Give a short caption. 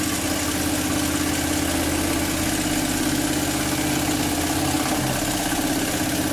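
HighTex MLK600-8020 programmable automatic sewing machine stitching a thick, hard leather belt, its needle running at a steady speed with a constant hum.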